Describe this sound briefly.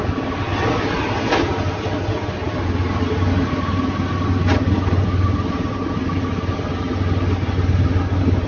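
Steady motorbike street traffic: engines running and passing, over a continuous low drone.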